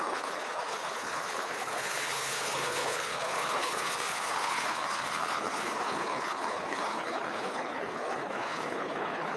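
Christy 463 PC hovercraft running close by, its thrust and lift engines and ducted propeller making a loud, steady rushing drone with an engine hum in it.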